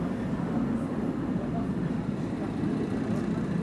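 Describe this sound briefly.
Red electric S-Bahn multiple unit running past along the platform, a dense steady rumble of wheels and running gear.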